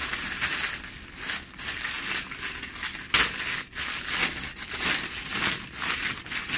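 Packaging crinkling and crackling as it is pulled open by hand, with one sharp, loud crackle about three and a half seconds in.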